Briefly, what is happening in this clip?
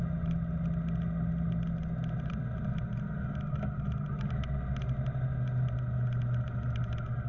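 Motorcycle engine running at road speed with steady wind and road noise. The engine pitch shifts a few times as the speed changes.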